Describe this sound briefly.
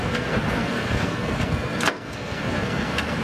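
Diesel engine of a BTR-80 armoured personnel carrier running steadily with a dense low rumble, with a few light clicks over it.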